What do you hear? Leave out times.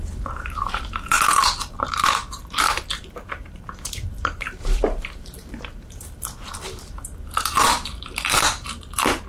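Close-miked eating of soy-sauce marinated horsehair crab: bites, crunches and chewing, coming in scattered clusters with quiet gaps between.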